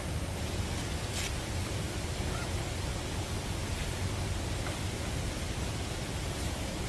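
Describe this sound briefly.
Waterfall and river rapids rushing in a steady, loud roar.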